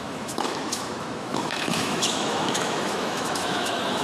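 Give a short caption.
Tennis rally on an indoor hard court.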